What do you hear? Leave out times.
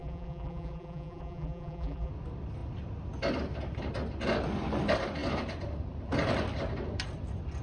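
Tie-down chains being handled on a flatbed trailer.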